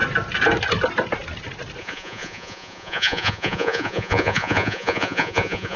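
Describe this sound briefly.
Light, irregular metal clicks, taps and scrapes as a brake caliper bracket is set against the steering knuckle and its bolts are threaded in by hand.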